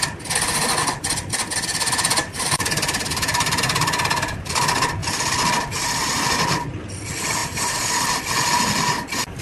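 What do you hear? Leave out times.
Turning tool cutting into a large wooden blank spinning on a wood lathe: a steady scraping of shavings peeling off, broken by many brief gaps as the tool lifts and bites again.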